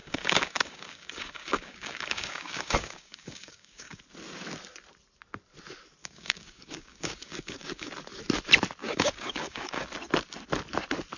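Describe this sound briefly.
Knife cutting, scraping and prying into a rotten birch log: birch bark tearing and crumbly rotten wood crunching, in irregular bursts of scrapes and cracks.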